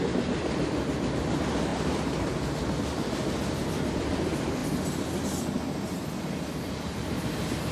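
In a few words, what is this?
freight train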